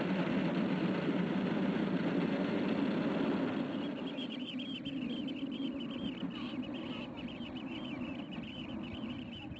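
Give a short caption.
Small engine of a motorised narrow-gauge rail lorry running as the lorry approaches and passes close.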